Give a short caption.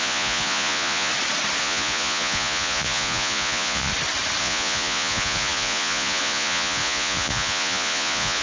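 Mountain stream cascading down a rocky gorge: a steady, even rush of falling water. Several brief low thumps sound over it.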